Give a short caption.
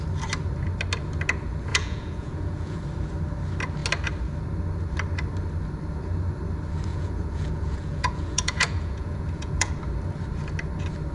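Irregular small metallic clicks and taps of a hand tool working the screws of a Prusa XL 3D printer's tool head, over a steady low hum.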